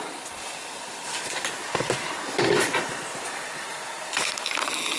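Light handling clicks and taps of an aluminium ruler being moved and set against the wooden subwoofer box panel, with a slightly heavier knock about two and a half seconds in and a quick run of small clicks near the end.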